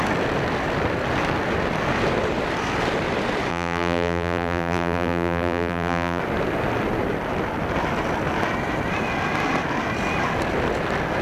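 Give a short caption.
Steady rush of air over an electric model glider and its onboard microphone in flight.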